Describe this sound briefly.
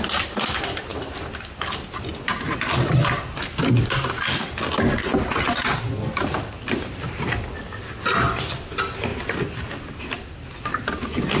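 Hands working in an engine bay, reconnecting a wiring harness's plastic electrical connectors to the fuel injectors and sensors of a Jeep 3.8L V6. The sound is irregular clicks, taps and rustling, with a few sharper knocks.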